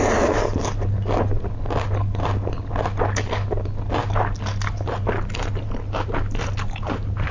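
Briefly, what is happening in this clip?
Close-miked mouth sounds of eating noodle soup.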